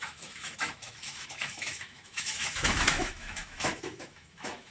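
Domestic pigeons cooing in a loft, mixed with scattered light knocks and rustles. The loudest stretch comes about three seconds in.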